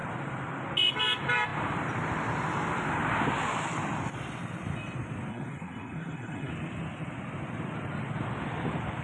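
Road traffic on a wet street: vans and cars passing with tyres hissing on the wet road, and three quick horn toots about a second in. The traffic noise swells as vehicles pass close, around three and a half seconds in and again near the end.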